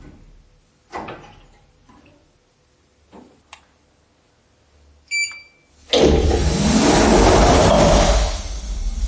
Elevator doors recorded close with a pair of AKG C391B's.